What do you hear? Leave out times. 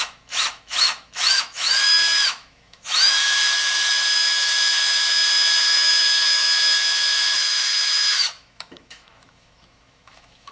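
Cordless drill with a small bit drilling a pilot hole into a motorcycle swingarm: about six short trigger bursts.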